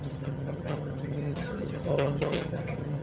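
Low murmur of voices with occasional light clinks of glassware.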